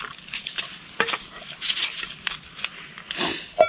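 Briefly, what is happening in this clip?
Metal camp cookware being handled.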